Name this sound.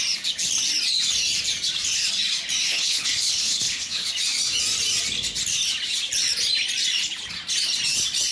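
budgerigar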